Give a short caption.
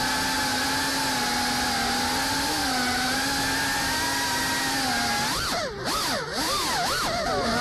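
GEPRC Cinelog 35 ducted cinewhoop FPV drone's brushless motors and propellers whining loudly, recorded by the onboard camera.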